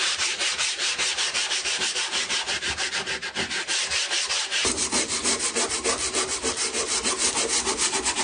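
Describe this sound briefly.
Sanding block rubbed by hand in quick back-and-forth strokes along the rusted steel blade of a Mauser 98K bayonet, scouring off rust.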